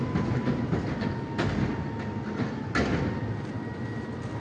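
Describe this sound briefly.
Mack MRU rear-loader garbage truck running, a steady low rumble with a faint steady whine, while dumpsters are handled.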